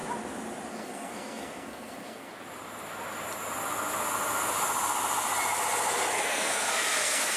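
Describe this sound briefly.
Trains running through a station.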